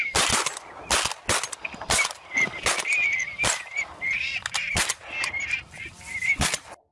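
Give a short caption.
Shotguns firing at waterfowl.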